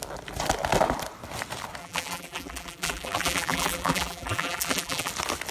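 Blue plastic bubble mailer crinkling and rustling as it is slit open along its edge with a small knife blade, in irregular scratches and clicks, loudest about half a second in.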